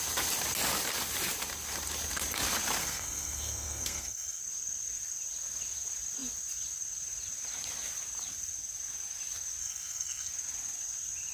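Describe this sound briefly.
Insects trilling steadily in one high, even tone.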